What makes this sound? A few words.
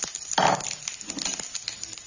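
frying oil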